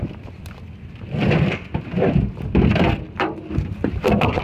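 A pry bar and axe clanking against a steel door and its carriage bolts: several sharp metal strikes, most in the second half, with scraping and rattling between.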